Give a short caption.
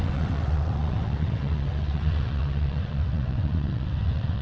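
Jet aircraft passing close by on the airport runway.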